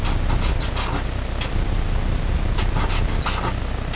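Marker pen drawing on paper in short, faint strokes: a run of them in the first second and another run about three seconds in.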